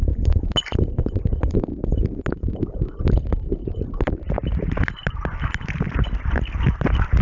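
A hunting dog running and splashing through a shallow rocky stream, heard from a camera worn on the dog: a rapid, irregular run of knocks, splashes and low thumps.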